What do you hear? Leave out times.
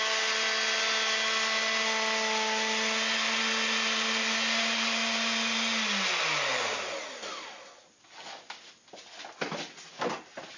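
Electric router with a planing bit running steadily at a constant pitch while it is pushed back and forth in a planing jig, surfacing a rough maple board.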